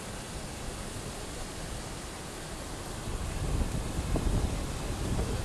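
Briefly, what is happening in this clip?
Floodwater pouring over the crest of a low weir in a steady rush.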